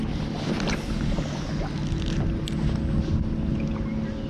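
Wind buffeting the microphone and choppy water lapping against a kayak's hull, with a short swish about a second in and a few light clicks and knocks in the second half.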